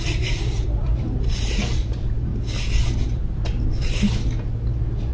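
Handheld vegetable peeler scraping the skin off a fresh carrot in short rasping strokes, roughly one a second, over a faint steady low hum.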